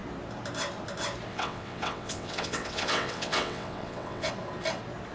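A run of sharp, irregular clicks and clacks over a steady low hum as a partly taped automotive wiring harness, with its connectors, is handled and knocked against the taping machine and bench.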